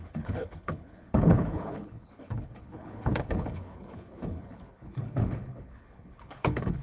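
Irregular knocks, thumps and scraping against hollow plastic playground equipment as people clamber through it, with one heavy thump about a second in.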